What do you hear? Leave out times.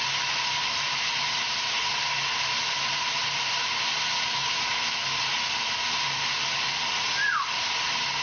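Tap water running steadily into a sink, a loud even rush.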